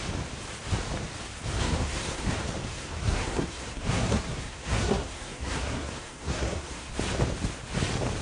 Footsteps in ball gown
The sound of a heavy dress moving along with footsteps.
Recorded with AT2035
footsteps, moving, movement, textile, dress, cloth, taffeta, ball-gown, walk, tulle, rustle, fabric, clothes, walking, rustling, clothing